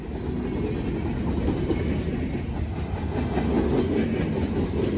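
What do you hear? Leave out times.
Freight train of boxcars and lumber-loaded centerbeam flatcars rolling past close by: a steady rumble and clatter of steel wheels on the rails.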